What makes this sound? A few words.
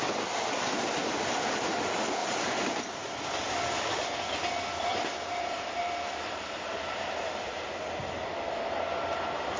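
crossing bell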